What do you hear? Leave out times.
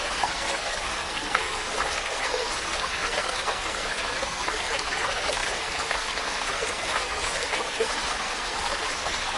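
Steady sizzling of food frying in oil in a skillet, a constant hiss full of fine crackles.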